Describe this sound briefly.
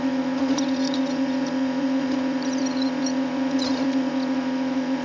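Steady, unchanging mechanical hum of an idling vehicle heard from inside its cab, with scattered short, faint high squeaks and ticks.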